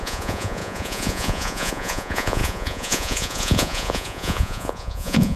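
Footsteps on a debris-strewn floor: irregular scuffs, crunches and small clicks, with one loud sharp knock about five seconds in.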